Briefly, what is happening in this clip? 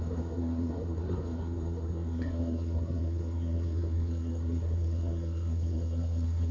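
Steady low engine drone and road noise of a moving vehicle, heard from inside its cab.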